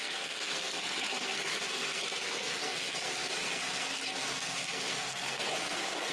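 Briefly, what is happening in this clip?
N gauge model train running on the layout.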